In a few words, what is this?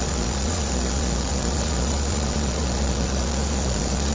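lab analyzer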